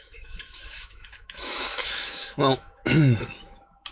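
A man's heavy breaths, two long exhales, followed by two short coughs near the end.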